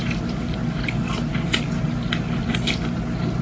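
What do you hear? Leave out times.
Close-up eating sounds of cold naengmyeon noodles.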